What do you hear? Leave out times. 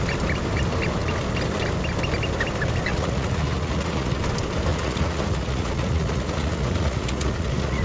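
Eurasian oystercatchers piping.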